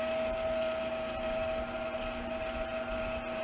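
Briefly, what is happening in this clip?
Metal lathe running while a tool cuts a brake rotor hub, a steady mechanical whine of motor and gearing.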